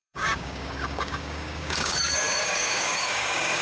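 Indian runner ducks quacking in short calls, followed about two seconds in by a sharp knock with a high ringing tone that fades over about a second.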